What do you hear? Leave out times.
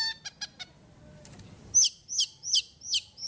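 Long-tailed shrike singing: fast runs of sharp chirps and trills.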